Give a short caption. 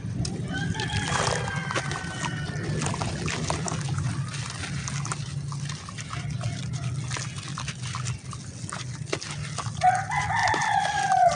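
Water sloshing in a plastic basin as hands knead and crumble wet clay, over a steady low hum.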